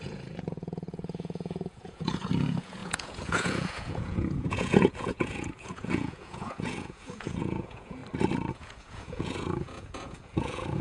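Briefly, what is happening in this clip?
Male lions growling in rough, irregular bouts as they feed together on a warthog carcass, with short sharp noises in between.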